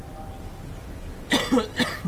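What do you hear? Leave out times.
Short bursts of a person's voice.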